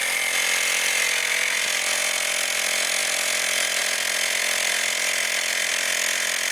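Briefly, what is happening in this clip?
Slime mini 12-volt electric tire inflator's compressor running steadily, pumping up a bicycle tire toward 45 psi: a constant motor drone with a steady high whine.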